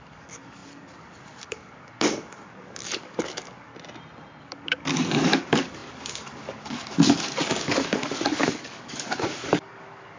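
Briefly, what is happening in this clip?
Tissue paper and garment wrapping rustling and crinkling as a box of clothes is unpacked by hand.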